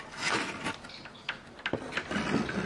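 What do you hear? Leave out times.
Close handling noise at a window blind.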